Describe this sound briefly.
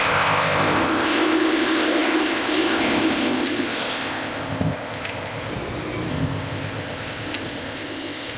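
The electric motor of a portable wheelchair/scooter lifting platform hums steadily in three long stretches with short breaks between them.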